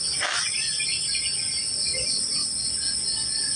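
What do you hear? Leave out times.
Insects chirring steadily in two high-pitched tones, with faint bird calls.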